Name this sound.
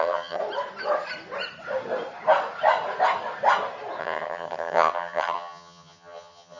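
dog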